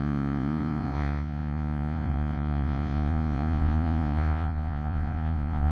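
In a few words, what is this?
motorcycle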